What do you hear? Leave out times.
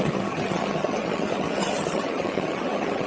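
Plastic craft-wire strands rustling and clicking against each other as hands pull a woven piece tight: a few scattered clicks over a steady hiss.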